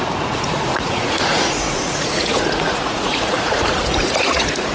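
Shallow creek water running over a rocky riffle, a steady low wash, with a couple of sharp clicks about a second in and a few small splashes near the end.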